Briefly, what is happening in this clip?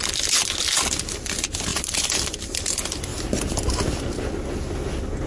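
Foil wrapper of a 2016 Optic football card pack being torn open and crinkled.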